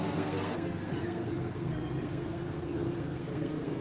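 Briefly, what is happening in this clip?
Steady low mechanical hum with a few level tones.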